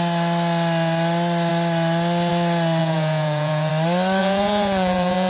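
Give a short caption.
Two-stroke chainsaw with a 36-inch bar and ripping chain, run in an Alaskan chainsaw mill at high throttle under load, ripping a cedar log lengthwise.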